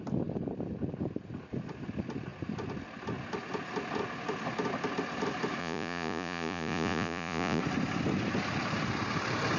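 A one-ton Dodge pickup crossing a suspension bridge slowly, its engine running under a dense clatter and creaking from the bridge deck as it takes a load near its 8,000-pound limit. A run of regular knocks comes through the middle, and a hiss of tyres builds as the truck passes close by.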